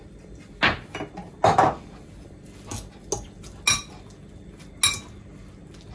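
Stainless steel fork stirring instant noodles and raw egg in a bowl, clinking sharply against the bowl several times at irregular intervals. A couple of the clinks ring briefly.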